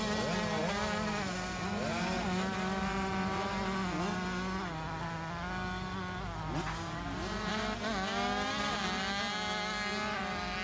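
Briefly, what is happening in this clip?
Several 65cc two-stroke motocross bikes racing, their engines revving up and down with several going at once and overlapping, over a steady lower hum.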